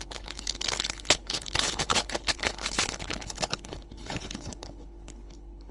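Pokémon TCG booster pack's foil wrapper being torn open and crinkled by hand, a dense crackle that eases off after about four seconds.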